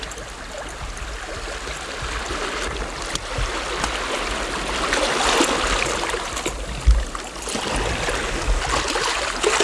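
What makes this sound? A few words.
waves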